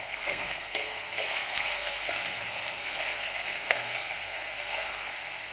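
Chopped onions sizzling in hot oil in a stainless steel pot while a steel spoon stirs them, with a few sharp clinks of spoon on pot, the loudest about three and a half seconds in. The onions are being sautéed on medium flame until light brown.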